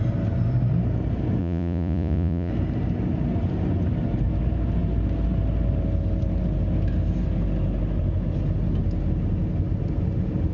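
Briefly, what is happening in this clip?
Engine and road noise heard inside the cabin of a moving manual-gearbox car: a steady low rumble with a faint engine whine that drifts slightly up and down.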